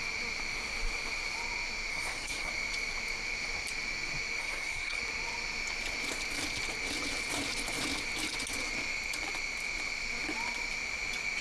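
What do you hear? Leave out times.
Steady high-pitched insect chorus from the forest, a continuous buzzing drone at two pitches.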